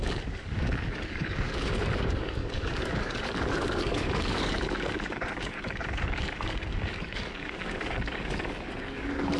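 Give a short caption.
Zero 10X electric scooter riding over a loose gravel dirt track: the tyres crunch and rattle over the stones while wind buffets the microphone.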